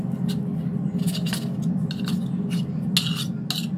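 A table knife scraping and clicking against a ceramic plate in a series of short strokes while cutting through toasted bran bread, the strongest stroke about three seconds in. A steady low hum runs underneath.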